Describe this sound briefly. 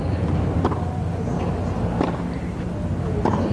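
Tennis rally on a hard court: a serve.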